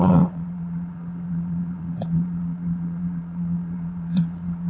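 Computer mouse clicks: three short sharp clicks about two seconds apart, over a faint steady low hum.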